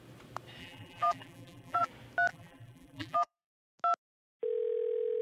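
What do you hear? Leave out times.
A phone number being keyed in: five short two-note keypad beeps, after a couple of rustles.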